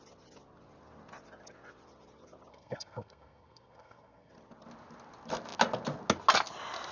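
Metal parts being handled at an air-conditioner condenser's control panel: a few faint clicks, then, about five and a half seconds in, a burst of sharp metallic knocks and clatter, typical of the capacitor's aluminium can being dropped against the unit's sheet-metal housing.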